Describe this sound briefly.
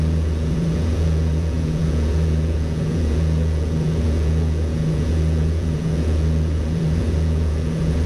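ATR 42-320's twin Pratt & Whitney PW121 turboprops and propellers droning steadily in the cockpit during the approach.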